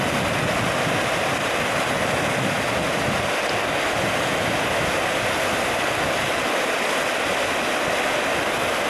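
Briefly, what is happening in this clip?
Flash-flood water rushing through a desert wadi: a steady, even rushing noise.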